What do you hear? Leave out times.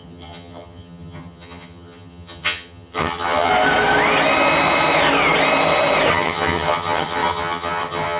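Cordless drill spinning the lead screw of a DIY CNC router's Z axis, driving the Z carriage along its travel.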